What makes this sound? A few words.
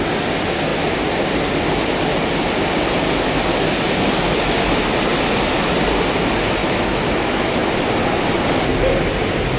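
flowing water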